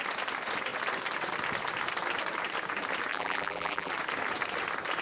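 Crowd applauding, a dense and steady clapping that holds at the same level throughout.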